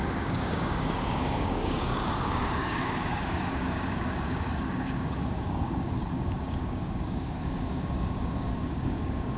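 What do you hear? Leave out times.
ČKD Tatra T4D tram pair running slowly along street track: a steady rumble with a faint steady hum.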